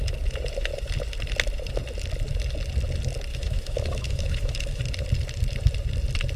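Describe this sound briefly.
Underwater sound picked up by a submerged camera: a steady low rumble of moving water with scattered sharp clicks and crackles throughout.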